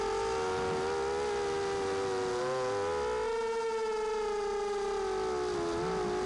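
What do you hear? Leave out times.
Six brushless motors (Tiger MN1806 2300kV) of a hexacopter whining in flight, the pitch wavering with the throttle.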